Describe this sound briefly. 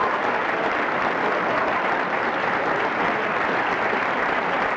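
Large crowd applauding, a dense, steady clatter of clapping at an even level throughout.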